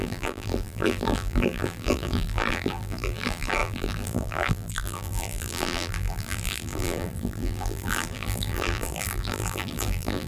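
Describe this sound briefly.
Close-miked chewing of crunchy pizza crust: a dense, irregular run of crunches and wet mouth clicks.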